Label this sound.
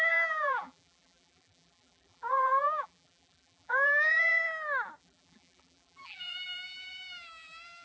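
cat meow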